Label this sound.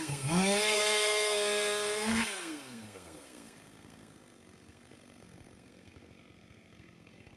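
chainsaw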